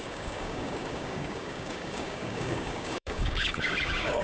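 Ocean surf washing over shoreline rocks, a steady rush of water. About three seconds in it breaks off for an instant and comes back louder and choppier.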